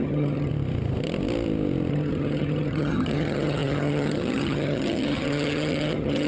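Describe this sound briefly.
Motocross dirt bike engine heard up close from the rider's own bike, revving hard, its pitch climbing and dropping again and again as the throttle is worked and gears change.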